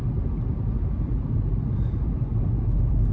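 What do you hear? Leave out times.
Steady low rumble inside a car's cabin while driving: engine and road noise, with no sudden events.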